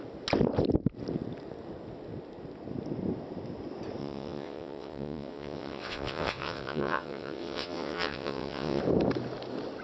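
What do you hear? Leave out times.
Breaking surf and water sloshing against a sea kayak's hull as it is paddled through the waves.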